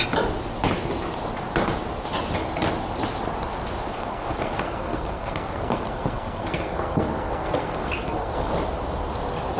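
A rolling suitcase being dragged up stair steps, knocking against the treads with each step, along with footsteps: irregular knocks about once a second over a low background.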